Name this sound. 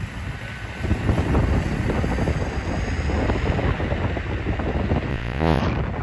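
electric scooter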